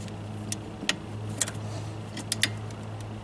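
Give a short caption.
Scattered sharp clicks and light rattles of hands working a throttle cable loose from the throttle body linkage of a 1993 Chevy K3500, with the engine off.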